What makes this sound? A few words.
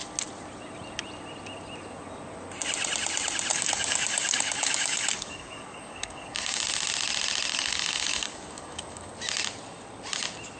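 airsoft gun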